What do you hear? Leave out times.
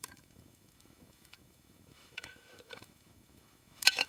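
Metal camp cookware clinking and knocking as boiled potato dumplings are spooned out of a cooking pot into a mess tin, with a few short metallic rings.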